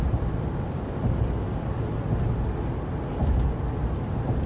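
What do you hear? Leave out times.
Steady low road noise of a car driving at speed, heard from inside the cabin: tyre and engine rumble with no distinct events.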